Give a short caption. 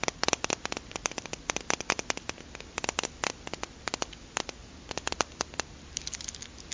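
Fingernails tapping on small glass bottles filled with beach shells and pebbles.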